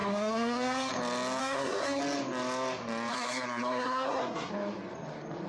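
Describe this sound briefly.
Drift cars sliding with engines revved hard, the pitch repeatedly surging and dropping as the throttle is worked, over the screech of spinning tyres.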